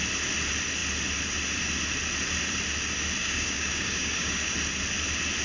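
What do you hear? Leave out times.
Steady road and wind noise from a moving car: a low rumble with a constant high whine and hiss over it.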